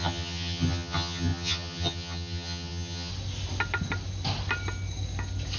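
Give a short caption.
Steel bricklaying trowel scraping mortar and tapping hollow clay bricks into place: scattered clinks and taps, some with a short metallic ring.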